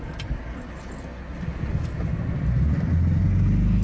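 ZAZ-965 Zaporozhets's rear-mounted air-cooled V4 engine running as the car drives over a rough, muddy road, pulling harder and growing louder about three seconds in, with a few light knocks from the body over the bumps.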